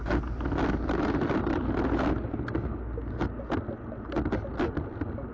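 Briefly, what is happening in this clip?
Mountain bike rolling fast over a rough gravel track.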